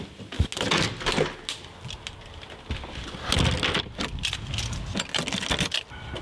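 Handling noise: fabric rustling and small knocks as a bag is gathered up, then a lever door handle being pressed and the door latch clicking, with the sharpest knock about three and a half seconds in.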